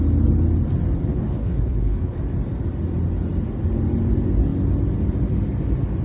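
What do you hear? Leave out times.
Steady low rumble of engines and tyres in slow, heavy road traffic, with a cargo truck close by.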